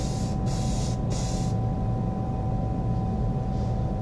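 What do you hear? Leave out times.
Aerosol spray-paint can hissing in short bursts.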